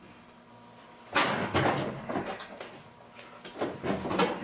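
Plywood panel knocking and scraping against the bus's overhead framing as it is worked out of a tight fit. A scraping rush starts about a second in, followed by several sharp wooden knocks.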